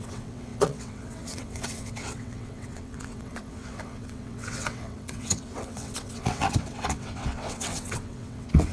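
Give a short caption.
Foil wrapper of a Japanese Pokémon Shining Legends booster pack crinkling and tearing open.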